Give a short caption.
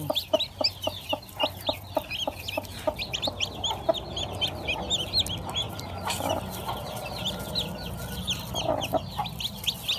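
Newly hatched chicks peeping without pause, many rapid high-pitched cheeps overlapping, with lower clucking calls mixed in.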